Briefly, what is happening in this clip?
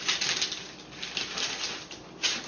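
A metal spatula and a knife scraping and rustling against parchment paper as strips of chilled cookie dough are lifted and separated: a string of short scrapes.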